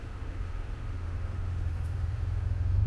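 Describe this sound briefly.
City street traffic: a steady low rumble of car and bus engines passing.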